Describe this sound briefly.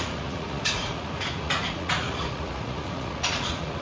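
A spoon clinking and scraping against a frying pan as beef steak is stirred on a gas stove, in a dozen or so irregular sharp taps, over a steady background hiss.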